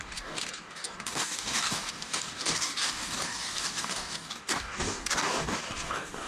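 Irregular clicks, knocks and rustling from people moving about and handling gear on rock.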